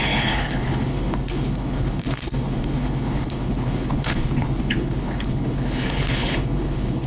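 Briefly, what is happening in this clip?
Close-miked eating sounds: chewing, with sharp clicks and a few brief louder crackles as the shell of a boiled shrimp or crawfish is peeled by hand.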